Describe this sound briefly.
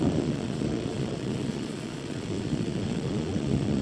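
Rolling thunder over steady rain.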